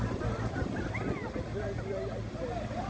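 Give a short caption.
Tractor's diesel engine running steadily as it drives through floodwater.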